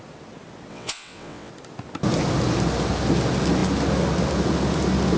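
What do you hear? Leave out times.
A single sharp click.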